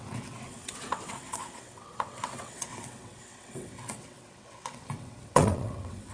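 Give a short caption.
Irregular small clicks, taps and scrapes of a hand working a replacement furnace limit switch into place against the sheet-metal cabinet.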